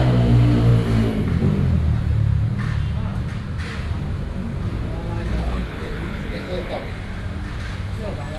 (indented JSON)
{
  "title": "四維公園, 板橋區, New Taipei City - in the Park",
  "date": "2015-07-29 15:37:00",
  "description": "in the Park, Some old people are playing chess, Traffic Sound",
  "latitude": "25.02",
  "longitude": "121.46",
  "altitude": "12",
  "timezone": "Asia/Taipei"
}